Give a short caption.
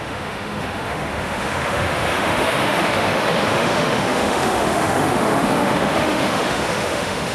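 Ocean surf.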